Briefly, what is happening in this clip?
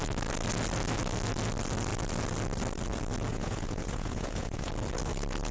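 Porsche 968's 3.0-litre four-cylinder engine running hard at racing speed, with heavy wind and road noise, recorded very loud.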